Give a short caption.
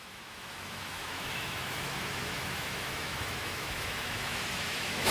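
Steady hiss and low hum inside the cabin of a 2018 Toyota Rush with its engine running.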